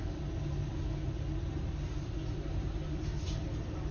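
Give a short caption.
Dubai Metro Red Line train running between stations, heard from inside the carriage.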